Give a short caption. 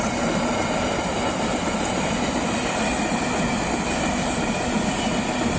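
Freight train wagons rolling past at close range: a loud, steady rumble and clatter of steel wheels on the rails.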